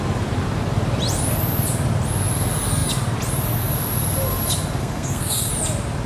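Four thin, very high-pitched animal calls in a row, each sweeping sharply up and then holding level before dropping off, the third the longest, over a steady low rumble.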